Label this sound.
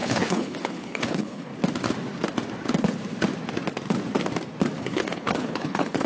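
fireworks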